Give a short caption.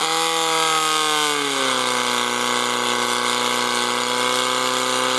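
Portable fire pump engine running hard at high revs, pumping water out through the hose lines.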